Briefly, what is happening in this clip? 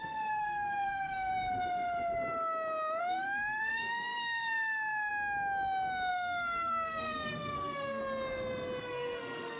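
Fire pumper's Federal Q2B mechanical siren.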